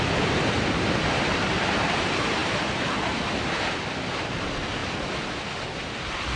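New Shepard booster's BE-3 hydrogen-oxygen rocket engine firing in its landing burn as the booster descends to touchdown: a steady rushing noise that eases slightly about halfway through.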